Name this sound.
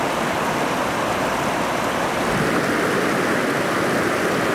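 rushing water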